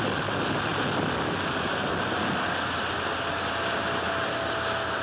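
Motorboat engine running steadily under a constant hiss of wind and water.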